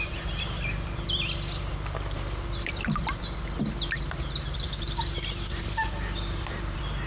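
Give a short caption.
Birds calling.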